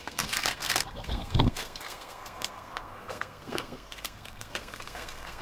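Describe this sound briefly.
Rustling, crackling and light clicks of cards, paper and boxes being handled and moved through in a cluttered room.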